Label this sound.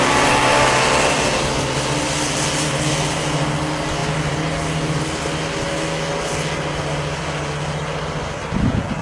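go-kart engine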